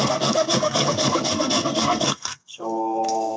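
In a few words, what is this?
salt grating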